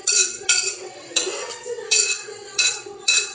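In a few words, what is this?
spatula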